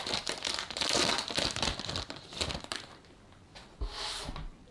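Baseball card pack wrapper crinkling and tearing as it is pulled open and the cards are freed. The rustling stops about three seconds in, with one more brief rustle about a second later.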